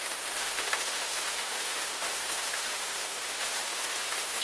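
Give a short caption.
Steady rain falling, an even hiss with a few single drops standing out now and then.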